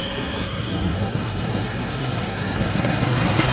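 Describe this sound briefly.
Road traffic.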